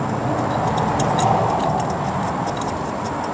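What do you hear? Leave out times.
Scattered light clicks and taps as a thermostat housing is handled and pressed into place on the engine by hand, over a steady background hum.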